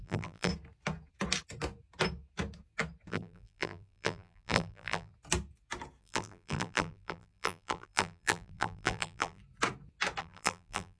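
Plastic and glass skincare bottles and jars set down one after another on shelf trays: a quick, uneven run of clicks and clacks, about three a second, that stops near the end.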